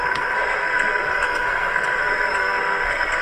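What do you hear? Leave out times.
Dapol OO gauge Class 59 model's built-in sound system playing a diesel engine sound through its small speaker as the locomotive moves slowly. The engine sound runs at a steady level and sounds thin, with no bass.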